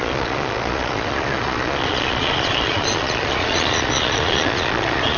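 Steady outdoor rumble of distant traffic, with a bird chirping in quick, short high notes through the middle.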